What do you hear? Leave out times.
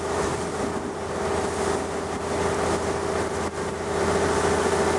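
A boat's engine running steadily under way, with wind and water rushing past.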